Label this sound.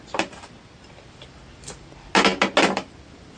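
animal call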